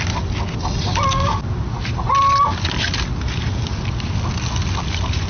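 A chicken clucking: three short, even calls, two close together about a second apart and one more near the end, over light rustling of leaves.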